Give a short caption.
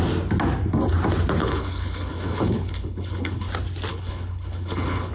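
Paper sheets rustling and shuffling as they are passed across a table.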